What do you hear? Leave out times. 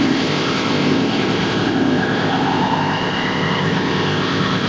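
Motorcycle engine held at high revs during a rear-tyre burnout, the pitch staying steady with the spinning tyre squealing.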